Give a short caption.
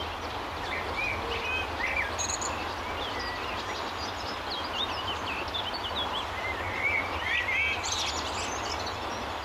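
Small wild birds singing and chirping in a busy chorus, many short quick phrases overlapping, over a steady outdoor background hiss.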